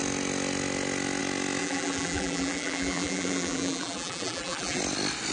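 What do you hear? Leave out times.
An electric machine motor running steadily at a constant pitch.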